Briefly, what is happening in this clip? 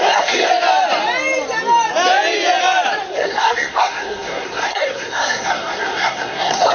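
A crowd of people talking and calling out over one another, several raised voices at once.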